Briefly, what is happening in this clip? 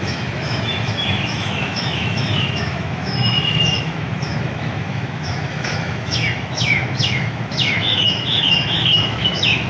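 Small birds chirping in quick repeated bursts among the courtyard trees, over a steady low hum.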